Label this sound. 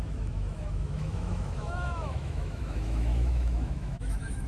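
car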